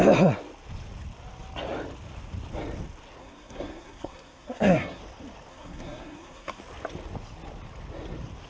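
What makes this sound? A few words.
breathing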